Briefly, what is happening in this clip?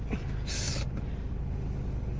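Steady low rumble inside a car's cabin.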